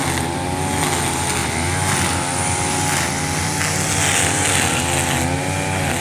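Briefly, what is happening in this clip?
A two-stroke brush cutter with nylon trimmer line runs hard while cutting grass.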